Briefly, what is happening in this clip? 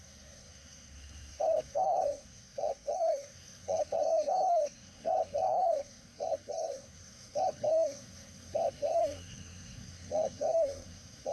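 Spotted dove cooing: a long run of short, falling coo notes, mostly in pairs.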